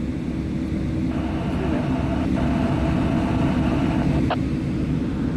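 Steady low rumble of idling fire apparatus engines, with two sharp clicks, one right at the start and one about four and a half seconds in.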